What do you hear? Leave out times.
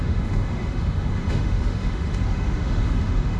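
Steady low rumble of road traffic.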